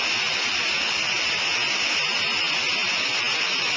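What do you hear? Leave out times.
Sonerai I's engine and propeller in cruising flight, heard from the cockpit together with the rush of air past the canopy: a steady, unchanging drone and hiss.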